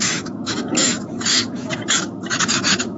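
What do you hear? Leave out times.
Sheets of notebook paper being handled and shuffled: a faint run of short, irregular rustles.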